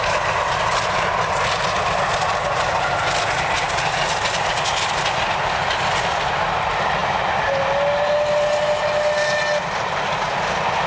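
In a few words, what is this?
steam train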